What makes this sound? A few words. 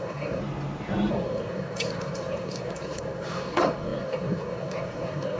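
water pouring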